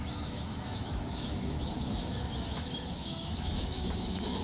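Many small birds chirping and twittering together, a dense overlapping chorus of short calls, over a low steady rumble.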